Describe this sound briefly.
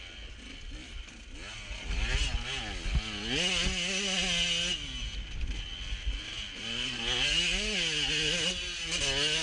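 KTM SX 125 two-stroke motocross bike running hard, its revs climbing and dropping over and over with throttle and gear changes. Wind buffets the helmet-camera microphone, with a few low thumps from the track.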